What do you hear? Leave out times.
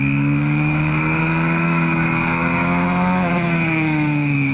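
YCF 125cc single-cylinder four-stroke pit bike engine heard from on board at speed, its note rising and falling over and over as the throttle opens and closes through the corners, with a few abrupt jumps in pitch. A steady high-pitched whine runs alongside it.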